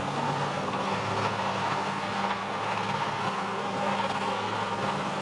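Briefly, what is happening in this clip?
Vermeer HG4000TX horizontal grinder working under load: a steady diesel-engine drone under a dense, continuous rushing noise of wood being ground, with the excavator that feeds it running alongside.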